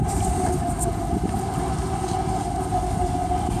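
Vehicle driving slowly over rough ground: a steady low rumble with scattered rattles and knocks.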